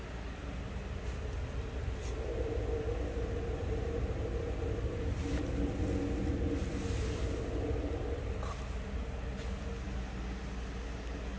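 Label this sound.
truck engine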